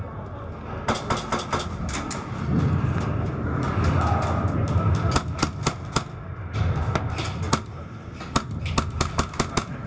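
Airsoft gunfire: sharp clicks of shots and BB strikes in short, irregular runs, the fastest run near the end, over a low rumble.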